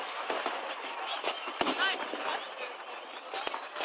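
Aerial fireworks bursting in a large display: a few sharp bangs, the loudest a little under two seconds in and another near the end, over the steady chatter of a crowd.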